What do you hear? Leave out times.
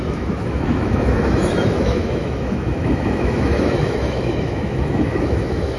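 GO Transit bilevel passenger coaches rolling past on the rails as the train leaves the station, a steady dense rumble of wheels on track.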